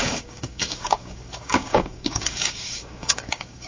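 Paper cards and clear acrylic stamp blocks being shifted and set down on a cutting mat: light, scattered taps and clicks, the sharpest two close together about two seconds in.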